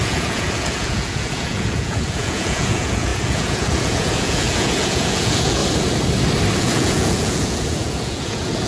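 Caribbean Sea waves breaking in a steady wash of surf, swelling to its loudest about five and a half to seven and a half seconds in and easing off near the end.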